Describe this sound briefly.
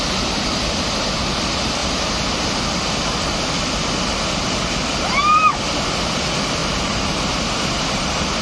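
Steady rush of river water pouring over a concrete weir and splashing down small cascades into a pool.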